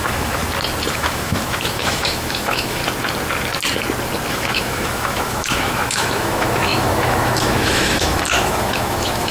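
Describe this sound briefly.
Close-up chewing of a steak burrito: a run of soft, wet mouth clicks and smacks.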